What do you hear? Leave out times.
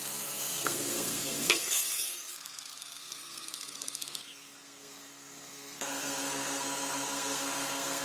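Table saw on a combination woodworking machine ripping pine boards lengthwise: a steady motor and blade tone under the rushing noise of the cut, with a few short breaks between passes.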